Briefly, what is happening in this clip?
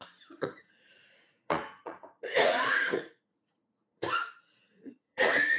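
A woman's coughing fit.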